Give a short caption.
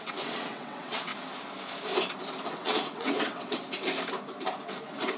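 Irregular light clicks, taps and rustling of objects being handled, with no steady rhythm.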